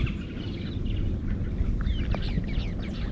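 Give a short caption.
Birds chirping.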